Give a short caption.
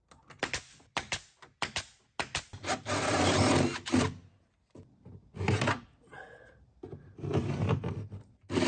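Power tools working wood in several short runs, with sharp knocks and taps between them.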